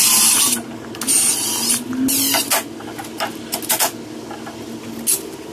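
Cordless drill boring a pilot hole into a dense manzanita branch in two short bursts, the bit cutting into the hard wood. A few sharp clicks and knocks of tool handling follow.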